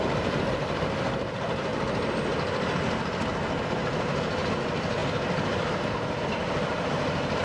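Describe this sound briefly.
Large wood chipper running steadily: engine and chipping noise in one continuous, dense din.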